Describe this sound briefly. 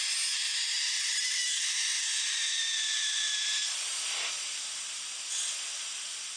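Compressed air from a tyre-inflator gun hissing out past the blown cap seal of a pressurized 3D-printed PLA cylinder. It starts with three short blasts.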